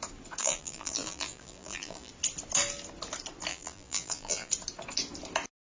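A metal spoon clinking and scraping against a china bowl, with chewing, as a monkey eats porridge: irregular sharp taps, the loudest about three seconds in. The sound cuts off to silence near the end.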